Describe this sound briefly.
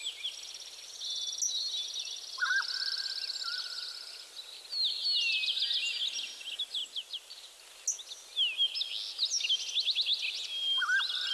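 Birds and insects calling in woodland: overlapping clusters of rapid high chirps and trills.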